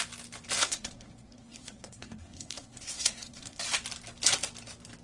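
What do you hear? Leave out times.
Shiny plastic trading-card pack wrappers crinkling and tearing in gloved hands as packs are opened, in irregular crackles throughout.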